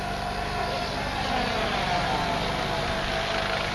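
Electric radio-controlled model helicopter flying overhead, its motor and rotor blades giving a steady whine that wavers slightly in pitch as the pilot works the throttle.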